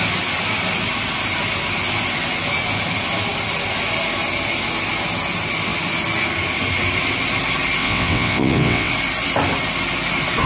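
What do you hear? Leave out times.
Large vertical band saw running and ripping timber: a steady hissing noise.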